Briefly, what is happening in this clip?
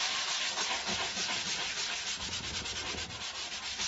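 Paper towel rubbed over the surface of a macrocarpa pine bowl, working shellac into the grain.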